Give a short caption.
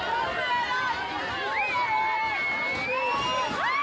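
Crowd of spectators, many of them children, shouting and calling out over continuous loud chatter.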